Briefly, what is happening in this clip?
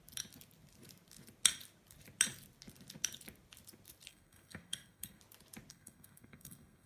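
Metal fork mashing a banana in a small ceramic bowl: irregular clicks and taps of the tines against the bowl, a few of them louder, with soft mashing between.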